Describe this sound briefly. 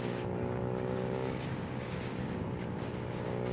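Trail motorcycle engine running on the road, its pitch rising and falling repeatedly with the throttle, over a steady rush of wind and road noise.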